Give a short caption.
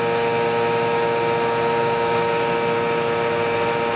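CNC mill end mill slotting through Ampco bronze at about 7,000 rpm and 70 inches per minute: a steady cutting whine of several held tones over a noisy haze.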